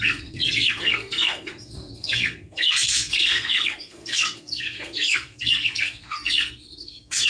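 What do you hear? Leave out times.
Budgerigars chattering: a dense, continuous stream of short, quick chirps and squawks, with a couple of brief knocks.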